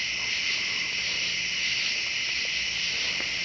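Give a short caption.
Steady, unbroken chirring of crickets, a night insect chorus.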